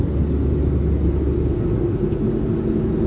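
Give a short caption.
Road and engine noise inside a car's cabin while driving: a steady low rumble.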